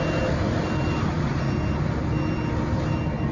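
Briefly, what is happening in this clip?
Concrete mixer truck's diesel engine running steadily, with a reversing alarm beeping at an even pace over it.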